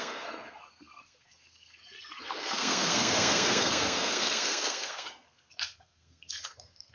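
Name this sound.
ocean waves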